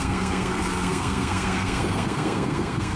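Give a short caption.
Diesel engines of a CAT 320D excavator and a tipping dump truck running steadily, with a low hum that swells and fades several times as the excavator works its hydraulics.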